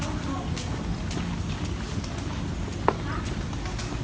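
Footsteps on a paved path, about two a second, with faint voices in the background and one sharp click about three seconds in.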